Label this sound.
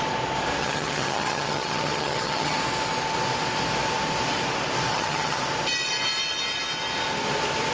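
machinery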